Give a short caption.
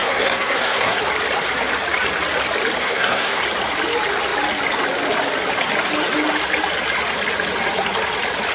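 Shallow creek water trickling and running over stones in a steady rush.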